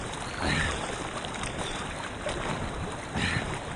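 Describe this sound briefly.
Whitewater rapids rushing steadily.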